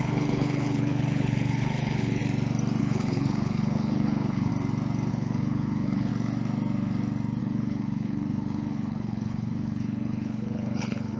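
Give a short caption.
Walk-behind rotary lawn mower running steadily while cutting grass, slowly fading as it moves away.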